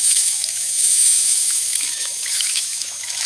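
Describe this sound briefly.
Splashing and rustling as hands grope through shallow muddy water among dense rice stalks, feeling for fish.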